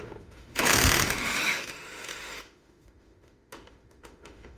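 Cordless impact wrench hammering on a 21 mm front hub-assembly bolt for about two seconds, starting about a second in and loudest at first. A few light clicks follow near the end.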